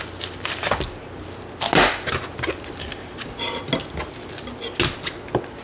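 Raw pork chops being handled and laid down on a plastic cutting board: a few scattered sharp knocks, the loudest about two seconds in, with faint handling noises between.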